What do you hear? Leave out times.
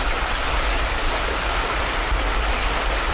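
River water flowing steadily.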